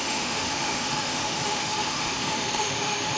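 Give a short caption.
Band sawmill running, a steady machine hum and hiss with a constant whine.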